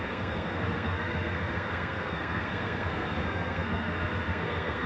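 Engine of the boat being filmed from, running steadily under way: a constant low hum with a broad rush of wind and water over it.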